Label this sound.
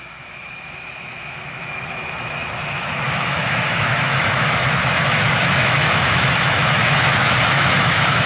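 jet aircraft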